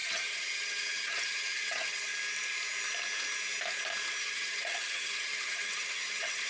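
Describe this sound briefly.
Electric hand mixer whipping liquid cream in a glass bowl.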